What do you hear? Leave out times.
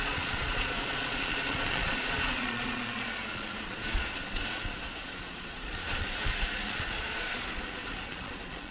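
Small off-road engine running under throttle while being ridden, revs rising and falling as the rider speeds up and eases off, with a few knocks from the ride.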